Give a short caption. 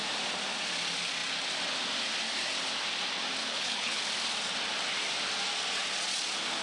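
A pack of Pure Stock race cars running at speed around a short paved oval, their engines blending into one loud, steady drone.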